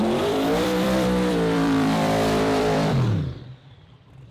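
Twin-turbo 427 cubic inch LS-based V8 on methanol in a Holden VL Calais drag car, revved hard during a burnout with the rear tyres spinning. The revs climb, hold high for a couple of seconds, then fall away and stop about three and a half seconds in.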